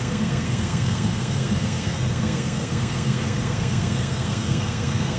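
Hot air rework station blowing a steady hiss over a low hum while it reflows the solder under a USB-C connector being pressed down onto its pads.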